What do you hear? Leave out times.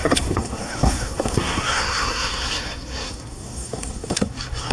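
Light clicks, clinks and taps of fishing tackle and kayak gear being handled while a pike is fought beside the boat.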